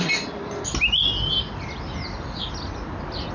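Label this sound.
birds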